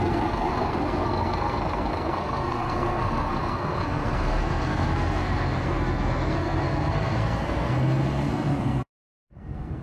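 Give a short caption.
A bus engine running close by with road noise, a steady mechanical drone.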